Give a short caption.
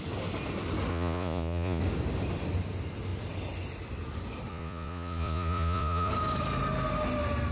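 Loaded double-stack container well cars of a fast freight train rolling past, a steady rumble and clatter of steel wheels on the rails.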